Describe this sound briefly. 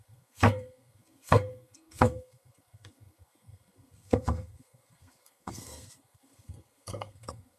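Cleaver chopping through button mushrooms onto an end-grain wooden cutting board.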